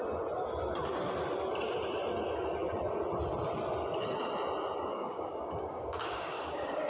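Badminton rally in a large echoing hall: two sharp racket-on-shuttlecock hits about five seconds apart, with short high shoe squeaks on the court over a steady hall din.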